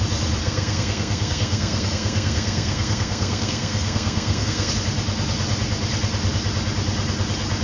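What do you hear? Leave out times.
Steady low mechanical hum, like an engine idling, with a couple of faint clicks.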